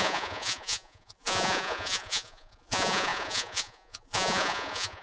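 Pump-action shotgun firing 24-gram trap and skeet cartridges: four shots about a second and a half apart, each followed by short metallic clacks as the fore-end is racked to chamber the next round.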